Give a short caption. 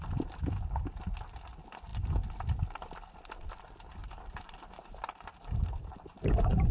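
Underwater water noise on the camera: scattered faint crackling clicks and low thumps.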